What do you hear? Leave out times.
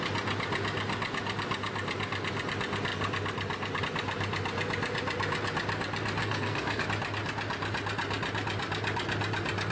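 Farm tractor engine running steadily under load during a farm-stock tractor pull, held to a constant slow pace, its exhaust pulsing rapidly and evenly with no change in pitch.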